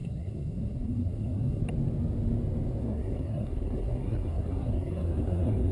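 Inside the cabin of a 2013 Nissan Leaf electric car accelerating hard at full power from near standstill to about fifty miles an hour: low road and tyre rumble with wind noise, growing steadily louder as speed builds.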